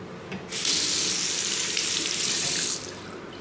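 Bathroom faucet turned on, water running into a sink basin for about two seconds, then shut off abruptly.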